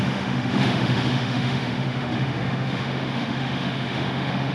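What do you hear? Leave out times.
Motorboat engine running with a steady drone, over rushing water and wind on the microphone.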